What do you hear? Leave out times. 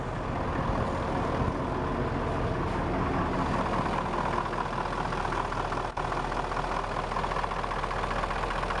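Nissan diesel engine of a Niigata rotary snow blower idling steadily.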